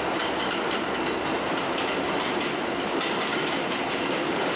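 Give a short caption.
R142A New York City subway train running through an elevated station at speed without stopping, its wheels clattering over the rail joints as the cars pass.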